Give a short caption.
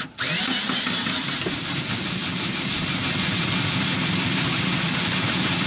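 Cordless electric drill turning the screw of a travel trailer's scissor stabilizer jack. After a few clicks and short trigger bursts.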